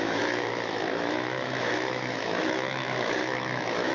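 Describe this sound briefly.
Several Honda CRF single-cylinder four-stroke dirt-bike engines revving hard and continuously as the bikes circle inside a steel-mesh globe of death, their pitch rising and falling as they loop around.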